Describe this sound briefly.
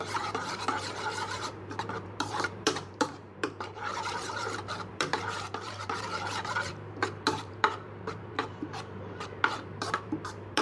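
An egg being beaten with a utensil in a plastic bowl of chopped onion, tomato and green chilli.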